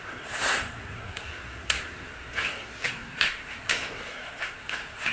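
Pot of sinigang broth boiling, with irregular short pops of bubbles about twice a second over a faint hiss, and one louder hissing burst about half a second in.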